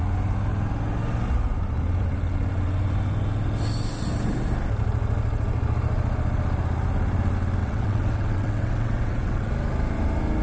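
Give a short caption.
BMW GS Adventure motorcycle under way: engine and wind rumble.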